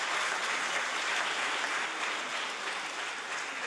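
A large audience applauding steadily, the clapping just beginning to thin out near the end.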